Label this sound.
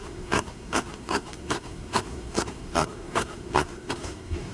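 felting needle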